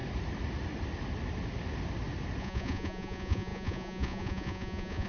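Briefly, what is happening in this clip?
Tahquamenon Falls' Upper Falls: a wide waterfall pouring over its ledge, a loud, steady rush of falling water, deepest in the low end.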